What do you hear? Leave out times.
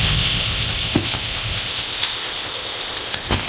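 Meat sizzling on hot stones over a fire: a steady hiss, with a few short clicks now and then.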